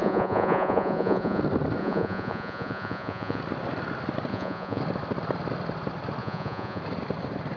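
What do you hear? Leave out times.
Trials motorcycle engine running at low revs with a steady chug of firing pulses.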